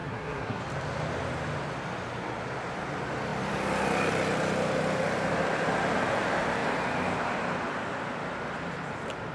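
A motor vehicle passing, its engine hum and tyre noise swelling about three and a half seconds in and then fading away.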